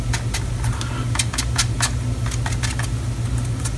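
Light, irregular clicking taps, a few a second, as a small paint sponge is dabbed along the edges of a painted monument model to sponge on a light gray edge highlight, over a steady low hum.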